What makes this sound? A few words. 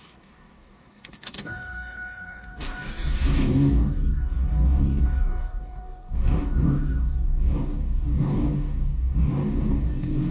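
car engine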